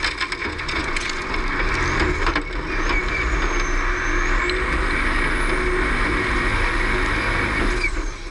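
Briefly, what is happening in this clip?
Formula Offroad buggy's engine running hard under load as it claws up a steep dirt hill.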